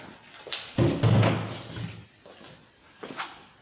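A dull thump as a handheld power tool is put down or picked up on a workbench, with a few light handling clicks near the end.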